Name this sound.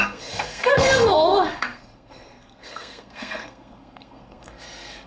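voice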